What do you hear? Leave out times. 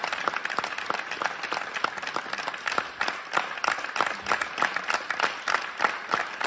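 Concert audience applauding.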